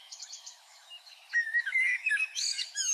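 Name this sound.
songbird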